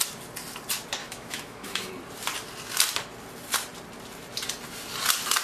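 Cardboard mailer being torn open by hand: a run of irregular crackling rips as the cardboard strip is pulled away, with louder tears about two and a half seconds in and again near the end.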